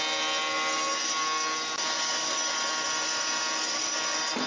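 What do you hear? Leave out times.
Bandsaw running and cutting lengthwise through a bark-covered log: a steady whine of several tones over a hiss of sawing, with the tones shifting a few times as the cut goes on.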